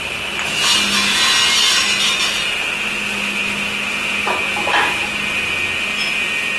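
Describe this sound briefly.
Woodworking noise.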